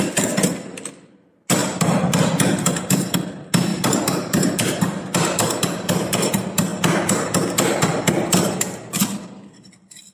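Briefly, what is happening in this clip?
A metal spoon scraping and chipping thick frost off the shelves inside a freezer in rapid strokes.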